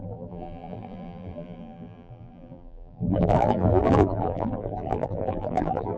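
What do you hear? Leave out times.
Scuba diver breathing through a regulator, heard underwater: a soft hissing inhale.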